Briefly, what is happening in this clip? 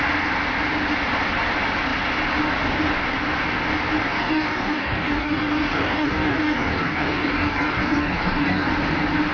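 Passenger train at speed heard from inside its last car.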